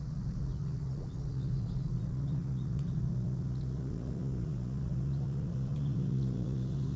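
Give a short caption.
A steady low drone with overtones, holding one pitch without change throughout.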